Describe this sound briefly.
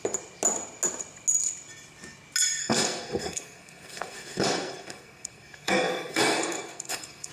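Irregular metal clanks and clinks as a three-jaw lathe chuck is set onto its backing plate and its bolts and a small tool are handled.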